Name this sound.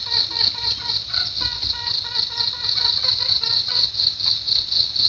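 cricket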